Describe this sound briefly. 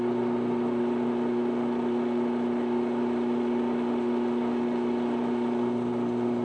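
Drill press running at its lowest speed with a steady hum, its quarter-inch twist bit drilling into oiled square steel tubing.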